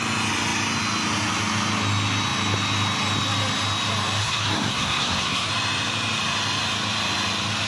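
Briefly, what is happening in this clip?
Loud, steady machine noise with a high, slightly wavering whine, cutting in abruptly after a moment of silence.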